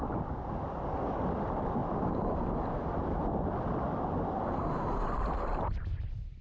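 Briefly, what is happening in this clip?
Steady rushing roar of a waterfall's falling water, with wind buffeting the microphone.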